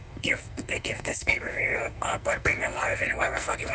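Close whispered speech: soft, breathy talking with sharp hissing consonants.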